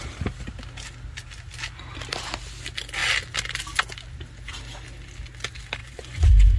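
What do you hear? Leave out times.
Chinchilla gnawing a treat: scattered small crunches and clicks.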